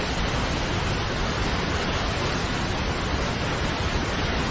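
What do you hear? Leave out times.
Steady, even rush of the Paulo Afonso waterfall on the São Francisco River, heavy white water pouring over rock ledges into the gorge.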